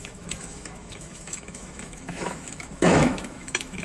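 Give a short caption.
Metal-on-metal clinking and scraping as a steel rod is worked inside a cast-iron hand pump head.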